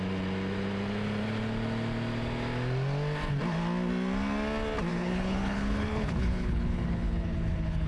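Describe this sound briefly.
Yamaha MT-09 SP's three-cylinder engine running under way, first at a steady pitch.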